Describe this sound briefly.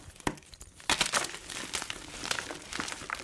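Soft, crispy chalk blocks ('freshies') coated in neon powder being squeezed and crushed by hand, crumbling in bursts of crisp crunches with powdery crumbles between them.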